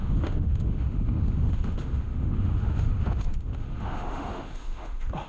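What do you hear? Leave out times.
Mountain bike rolling down a rough dirt trail, heard through a GoPro: wind buffeting the microphone over the rumble of the tyres, with scattered clicks and rattles from the bike over rocks and roots.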